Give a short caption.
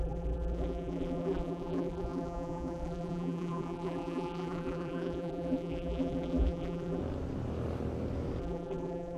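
Royal Enfield 650 parallel-twin motorcycle engines with aftermarket exhausts, running steadily at cruising revs during a ride. The pitch rises and falls only slightly.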